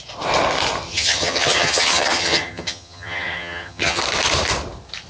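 Diamond painting kit packaging crinkling and rustling as it is handled, in several bursts with short pauses between them.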